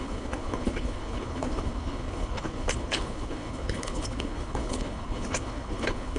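Close-miked eating sounds: a person biting and chewing food, with scattered short mouth clicks and smacks, the loudest about three seconds in.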